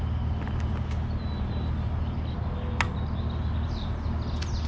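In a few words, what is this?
hum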